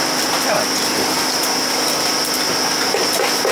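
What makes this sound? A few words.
machine hum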